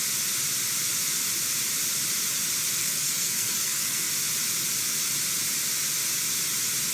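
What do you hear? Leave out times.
Steady rushing of a fast-flowing river over rapids, an even hiss that holds at one level throughout.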